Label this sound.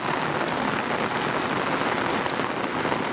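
rain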